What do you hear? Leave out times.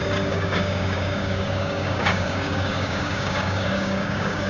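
Hyundai tracked excavator demolishing a building.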